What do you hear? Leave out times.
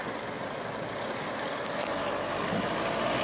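A Mitsubishi pickup truck's engine runs as its chained tyres churn through deep snow.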